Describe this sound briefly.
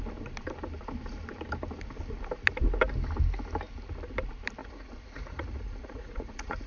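Kayak paddles dipping and splashing in river water, with water washing along the hull of an inflatable kayak over a low rumble. Sharp splashes and clicks come at irregular moments all through.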